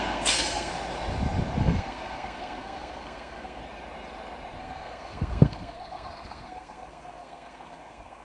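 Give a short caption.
Class 67 diesel locomotive 67 012 and its coaches passing on the main line.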